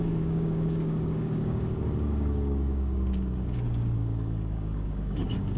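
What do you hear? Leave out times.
A 1984 Peterbilt 362 cabover's diesel engine heard from inside the cab, working through a run of gear changes.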